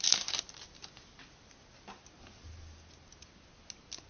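A trading-card pack wrapper being torn open, with one loud rip about a quarter second in, followed by faint crinkling and rustling.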